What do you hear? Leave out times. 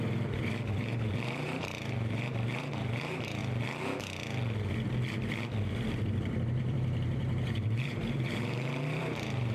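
1978 Chevy pickup's V8 engine running after a cold start.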